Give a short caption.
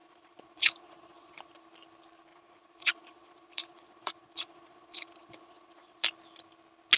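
Close-miked eating.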